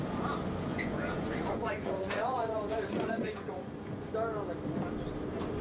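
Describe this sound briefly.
Steady mechanical drone of running machinery, holding one pitch with several tones.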